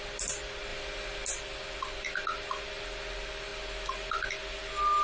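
A LEGO SPIKE Prime motor briefly turning the robot's lifting arm down 40 degrees at slow speed, heard as faint short whirs and ticks. There are also two sharp clicks about half a second and a second in.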